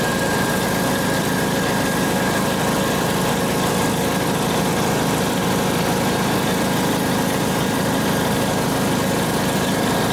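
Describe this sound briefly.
Troy-Bilt Pony riding mower's engine running steadily as the mower is driven.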